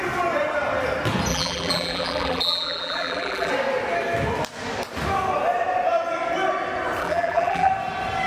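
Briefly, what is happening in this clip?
Basketball game in a gym: a ball bouncing on the hardwood floor, sneakers squeaking, and voices from players and spectators, all echoing in the large hall.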